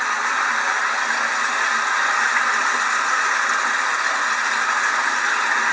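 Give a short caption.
A steady hiss with no clear calls or knocks standing out.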